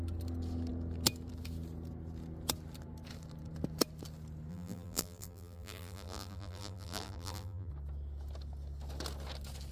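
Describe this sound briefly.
Hand staple gun snapping staples through paper targets into a plywood backer: about eight sharp snaps at uneven gaps, with paper rustling between them.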